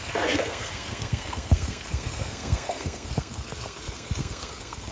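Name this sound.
flowing water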